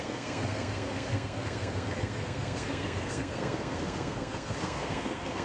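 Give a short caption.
BNSF freight train of intermodal container and trailer cars passing at speed, with a steady rumble and rattle of steel wheels on the rails.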